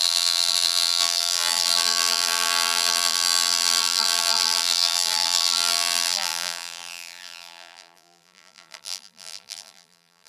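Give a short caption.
Table saw running and crosscutting oak strips into short domino blocks on a crosscut sled.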